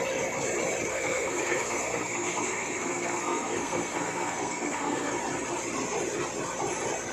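Thresher running steadily under load: a dense, even mechanical rush with a steady high hiss, as it throws chaff and dust out from beneath the machine.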